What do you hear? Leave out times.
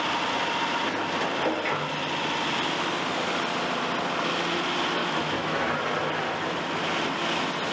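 A Caterpillar 352F XE tracked excavator working, its Cat C13 ACERT diesel running steadily under load with a thin steady whine, while the bucket scrapes and clanks through broken concrete rubble.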